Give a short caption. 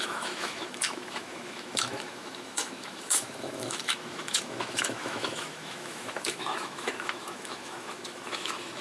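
Close-miked chewing and biting of mutton curry eaten by hand, with many short, sharp, wet mouth clicks and occasional crunches.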